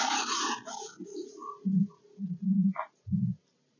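A brief loud hissing rush, then a few short low grunts from an animal, with a single click among them.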